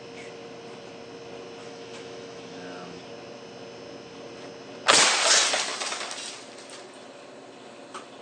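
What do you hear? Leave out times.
Homemade compressed-air cannon at 300 psi firing a 25 mm barrel load of rock salt.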